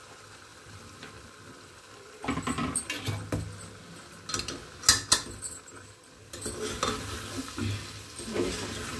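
Steel ladle stirring cauliflower florets into chicken masala in an aluminium pot, scraping and knocking against the pot, over a faint sizzle. It is quieter for the first two seconds or so, then the stirring starts, with one sharp knock about five seconds in.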